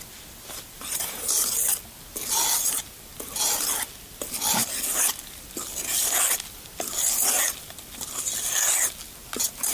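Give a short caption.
Metal wire whisk beating pumpkin batter in an enamel bowl: repeated scraping, clinking strokes.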